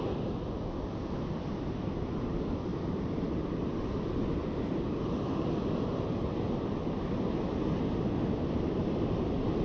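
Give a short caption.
Surf breaking and washing up a sandy beach in a steady rush, with wind buffeting the microphone.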